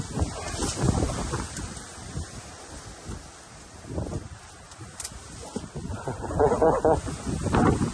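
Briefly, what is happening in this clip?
A man grunting and straining as he hauls a heavy adventure motorcycle around by hand in thick brush, with the vegetation rustling.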